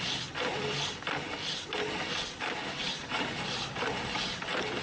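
Sewer camera's push cable being pulled back by hand through the cleanout, rubbing and scraping in even strokes about one every two-thirds of a second, with a sharp click at the very start.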